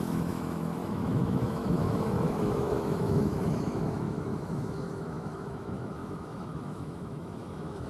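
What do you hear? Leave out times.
Jet engines of a FedEx Boeing 767 freighter on landing approach, gear down.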